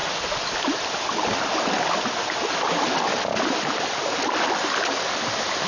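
Paddles splashing and dripping in the water as a small rowboat is paddled, a few irregular strokes over a steady rush of water.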